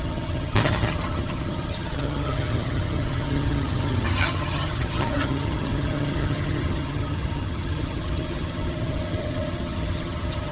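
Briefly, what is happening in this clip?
Volvo 140 excavator's diesel engine running steadily while it digs, with its hydraulics working.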